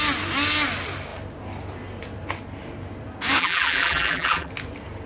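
Bosch IXO 3.6 V cordless screwdriver run in two short bursts, its small motor whining and falling in pitch as it spins down each time, with a few light clicks of handling before.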